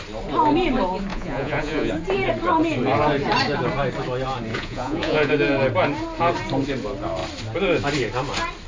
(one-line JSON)
{"title": "梅花湖風景區, Dongshan Township - At the lake", "date": "2014-07-27 11:34:00", "description": "Chat, Tourist, Tourist Scenic Area, At the lake\nSony PCM D50+ Soundman OKM II", "latitude": "24.64", "longitude": "121.73", "altitude": "72", "timezone": "Asia/Taipei"}